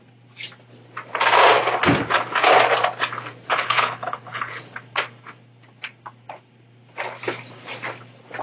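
Water softener salt pellets poured from a plastic bag into a plastic brine tank: a loud rattling pour for about two seconds starting over a second in, then scattered clicks, clatters and bag rustles. A steady low hum sits underneath.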